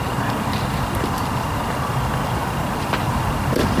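Outdoor ballfield ambience, then near the end a single sharp crack as a pitched baseball reaches home plate.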